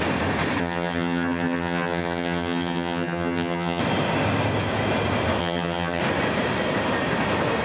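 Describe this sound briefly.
Freight cars of a Union Pacific manifest train rolling past: a steady, continuous noise of steel wheels running on the rails.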